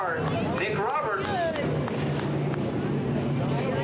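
Dirt-track modified race car engines running at low speed after the checkered flag, settling into a steady low drone about halfway through, under a loudspeaker voice at first.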